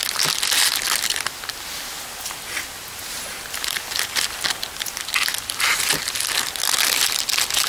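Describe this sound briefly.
Butter wrapper crinkling in the hand in several bursts as butter is scooped out with a knife, with two sharp clicks among them.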